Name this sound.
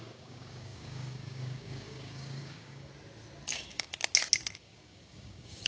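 toy car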